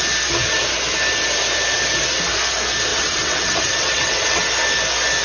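Hot-air brush (hair dryer brush) running on its blower, a steady rushing of air with a faint high whine from its fan motor.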